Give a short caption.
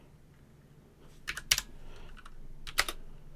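Typing on a computer keyboard.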